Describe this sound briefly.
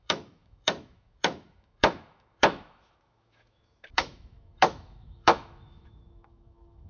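Claw hammer driving nails into wooden roof joists.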